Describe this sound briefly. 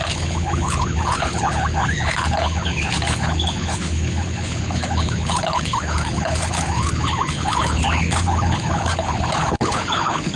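Several guinea pigs eating from a plastic bowl: an irregular patter of small chewing and nibbling clicks, over a low steady hum.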